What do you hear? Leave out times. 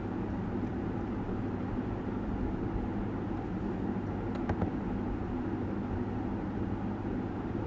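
Steady room noise: a low hum under an even hiss.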